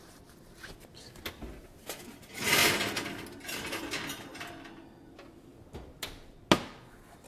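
An oven door being opened with a noisy rush about two and a half seconds in and a foil-covered baking dish drawn out of the oven, then sharp knocks as the dish goes onto the glass cooktop and the oven door is shut, the loudest knock near the end.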